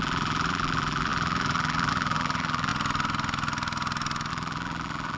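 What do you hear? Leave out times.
Kubota horizontal single-cylinder diesel on a two-wheel walking tractor, running steadily with a fast, even firing beat as it pulls a loaded rice trailer across the field.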